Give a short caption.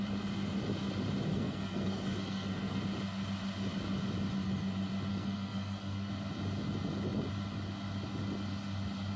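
Deutz-Fahr tractor engine running under load as it drives a Krone EasyCut front and side disc mower combination through standing grass.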